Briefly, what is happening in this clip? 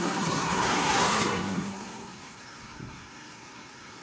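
An automatic wood lathe runs with a steady motor hum while its cutter shaves the spinning wooden blank.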